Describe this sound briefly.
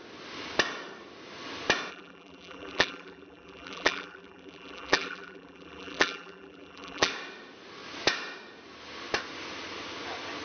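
Hand hammer blows on a hot drift, driving it through a red-hot workpiece to open the hardy hole of a striking anvil.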